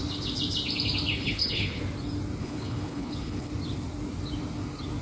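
A songbird singing a fast trill of repeated high notes for about two seconds, then a few scattered short chirps, over a steady low background hum.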